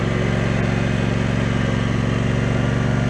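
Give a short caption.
Engine of a homemade 6x4 off-road lawn tractor running steadily under way, its pitch shifting only a little.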